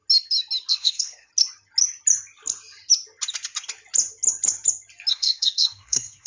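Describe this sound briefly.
Caged male kolibri ninja sunbird singing continuously: rapid, high, thin chirps and twittering trills.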